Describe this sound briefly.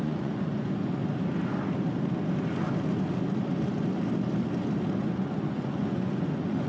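Steady road and engine noise inside the cabin of a VW T5 Transporter van on the move.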